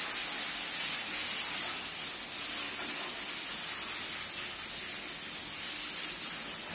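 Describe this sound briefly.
Pressure washer spraying water onto a rug.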